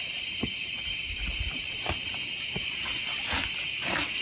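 A steady, high, hissing drone of forest insects, holding one thin high tone. A few faint wooden knocks from timber being handled sound through it.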